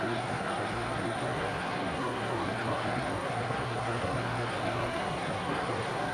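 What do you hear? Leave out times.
EP2K DC electric locomotive standing at the platform with its ventilation fans running: a steady hum with a low drone and a mid-pitched tone, unchanging in level.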